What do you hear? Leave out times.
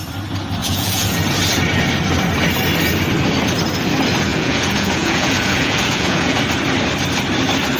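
Diesel-hauled freight train passing close by.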